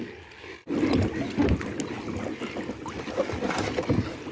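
Irregular knocks and rubbing of a fish measuring board being handled and set down against a sit-on-top kayak, loudest a little over a second in.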